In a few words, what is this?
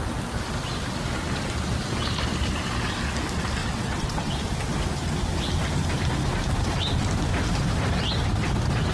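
bird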